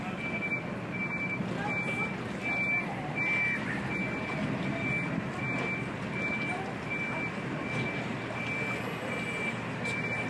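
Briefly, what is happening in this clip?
Vehicle reversing alarm beeping.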